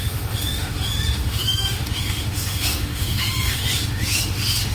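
Newborn puppy squealing: many short, high-pitched arching cries, coming faster toward the end.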